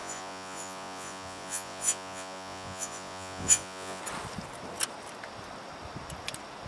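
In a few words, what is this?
brake clips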